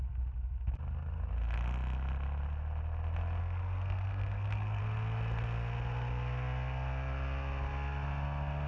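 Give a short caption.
Yamaha 135LC motorcycle's small single-cylinder engine and wind rush heard from a low-mounted camera.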